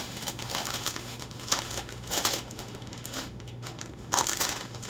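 Foil-lined plastic snack bag being pulled open and crinkled by hand, a run of irregular rustles and crackles.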